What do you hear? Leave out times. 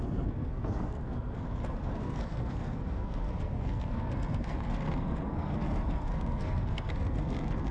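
Steady wind rush buffeting a handlebar-mounted GoPro's microphone as a bicycle is ridden along a road.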